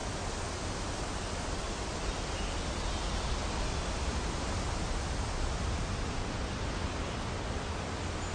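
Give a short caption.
Steady wind noise on the microphone: a constant rush with a low, fluttering rumble.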